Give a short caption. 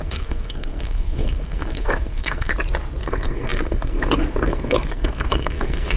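Close-miked chewing of roasted chicken and fettuccine Alfredo, with wet mouth clicks and smacks scattered irregularly throughout.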